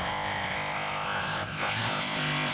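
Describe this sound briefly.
Dirt bike engine revving up and holding a steady high note.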